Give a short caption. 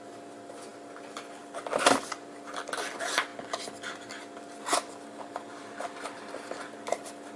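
A phone's retail box being worked open by hand: scattered rustles, scrapes and sharp clicks of card and plastic packaging.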